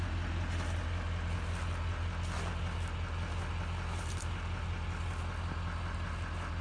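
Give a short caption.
2015 Chevy Silverado pickup's engine idling, a steady low hum.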